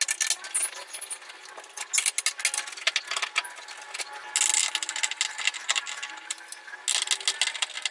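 Screwdriver backing screws out of a wooden kitchen cabinet door's metal pull and concealed hinge, making a run of small metallic clicks, scrapes and rattles.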